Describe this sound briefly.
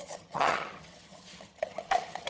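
Scissors cutting a thin plastic drink bottle into strips: a run of irregular crackling snips with the crinkle of the thin plastic.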